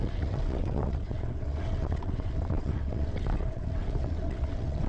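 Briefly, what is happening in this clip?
Wind rushing over the microphone of a camera on a mountain bike ridden at race pace, with frequent knocks and rattles from the bike over rough ground.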